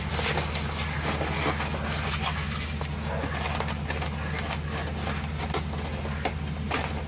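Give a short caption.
Cardboard being pressed and worked by hand: scattered light crackles and clicks, with a few sharper snaps.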